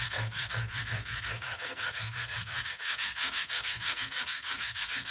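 Fret-crowning block covered in abrasive paper, rubbed rapidly back and forth over a guitar's steel frets: a dry, even rasping at about six strokes a second as the frets are crowned and polished.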